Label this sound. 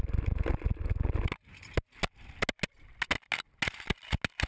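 camera fall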